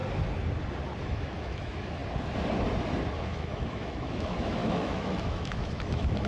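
Wind buffeting the microphone over the wash of sea surf, a steady rushing that swells a little now and then, with a few light clicks near the end.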